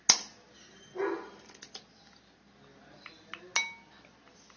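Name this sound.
egg cracking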